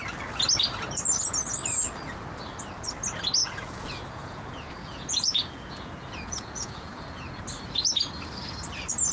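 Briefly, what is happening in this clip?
Several small songbirds in a mixed finch and softbill aviary chirping and calling: many short, high chirps scattered throughout.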